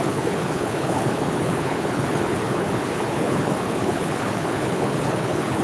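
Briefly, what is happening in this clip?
Whitewater rushing and splashing over rocks in a small waterfall, a steady, unbroken rush of water.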